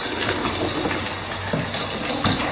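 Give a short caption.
Battery-powered toy hamster running across a hardwood floor, its small motor giving a steady whirring rattle, with scattered clicks and taps on the floor.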